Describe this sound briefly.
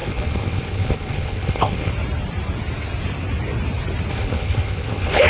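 Steady high-pitched chorus of insects.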